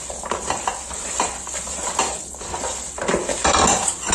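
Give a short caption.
Hands kneading a lahmacun topping of minced meat, chopped tomato, onion and oil in a large plastic bowl: an irregular run of soft, short mixing sounds.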